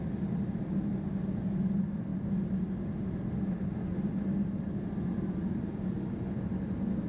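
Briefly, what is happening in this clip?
Jet airliner cabin noise in flight: the steady drone of the engines and airflow heard from a window seat over the wing, an even rumble with a strong low hum and no changes.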